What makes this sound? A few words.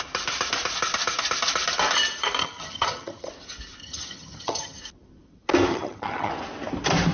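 air fryer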